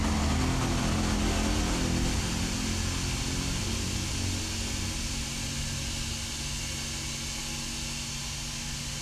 Av. R.Poincaré, Aix-en-Provence, Fr. - buzzing gas station
hum of a sort of gas station at Avenue Raimond Poincaré, silence after traffic...
(Sony PCM D50, EM172)